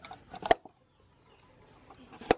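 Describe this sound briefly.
Knife chopping down through a peeled green papaya onto a wooden chopping board: a few sharp knocks.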